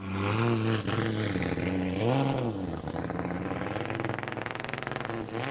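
Drift car's engine idling with a lumpy beat and a sharp throttle blip about two and a half seconds in. Later comes a fast, even rattle over the idle, then another short blip near the end.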